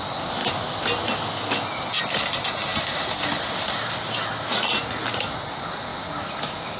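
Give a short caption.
Light metal clicks and clatter from a clip-on aluminium windscreen being handled and snapped onto a backpacking stove on a gas canister: about a dozen separate clicks.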